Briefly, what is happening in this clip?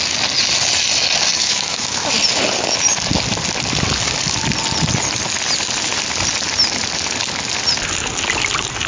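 Water boiling in a wok over a wood fire, a steady hiss, while a rat carcass is dunked and scraped in it to scald off the fur.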